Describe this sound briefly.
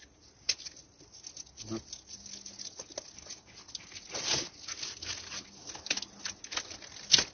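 Plastic-wrapped parcel being slit with a utility knife and pulled open by hand: irregular crinkling of plastic film, scraping, and tearing of packing tape in short scattered rustles.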